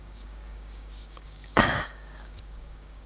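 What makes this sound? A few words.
breath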